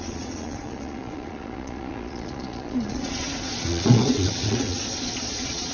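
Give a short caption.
Olive oil sizzling in a hot frying pan.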